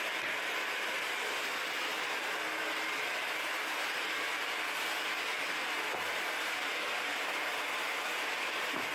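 Steady, even whooshing hiss like a fan or blower running, with two or three faint knocks, the second and third in the latter part.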